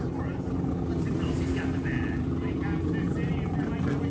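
Freestyle jet ski's engine running steadily as the rider spins it through the water.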